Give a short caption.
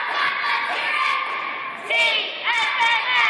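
A group of young cheerleaders shouting a cheer in unison, in short rhythmic bursts of a few syllables each, echoing in a gymnasium.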